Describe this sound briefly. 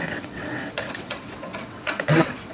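A screwdriver turning out the small screws that hold an oil-filled heater's sheet-metal front cover to its fins.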